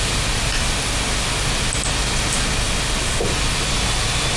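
Steady hiss of microphone and line noise in a pause with no speech, with a few faint clicks.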